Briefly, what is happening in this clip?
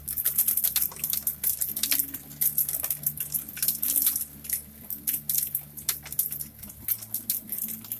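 Hailstones pelting a window and the house, a dense, irregular rapid clatter of sharp ticks with rain behind it, heard from indoors behind the glass.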